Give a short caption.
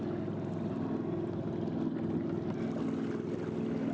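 Boat motor running steadily with an even hum.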